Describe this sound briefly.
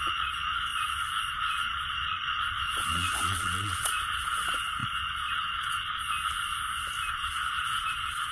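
Night chorus of frogs, a steady drone at an even level.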